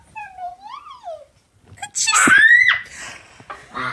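A child's loud scream about two seconds in, its pitch sweeping up and then dropping away within about a second. Before it, a child's voice glides softly up and down.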